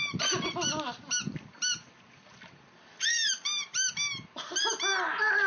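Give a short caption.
Squeaky toy being squeezed over and over in quick runs, each squeak a short note that rises and falls in pitch.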